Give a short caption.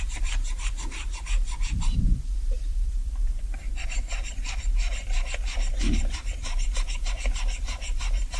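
Alcohol pad scrubbing across the keycaps of an HHKB Professional keyboard in quick back-and-forth strokes, a fast scratchy rubbing.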